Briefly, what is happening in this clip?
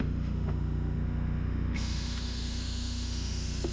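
Gas pressure washer engine running steadily.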